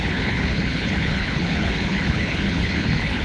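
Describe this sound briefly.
EP20 electric locomotive and its passenger coaches passing.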